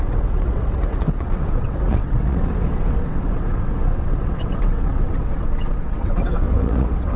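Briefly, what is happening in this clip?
Backhoe loader's diesel engine running steadily under work, heard from inside the cab, with scattered clicks and knocks over it.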